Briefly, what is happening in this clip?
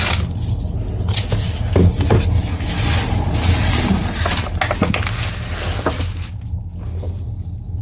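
A padded kraft-paper mailer being handled and cut open with scissors: crinkling and rustling paper, scissor cuts and tearing, with a few sharp knocks.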